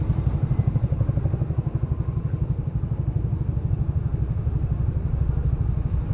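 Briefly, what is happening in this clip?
Town street traffic heard from a car: a steady low engine rumble.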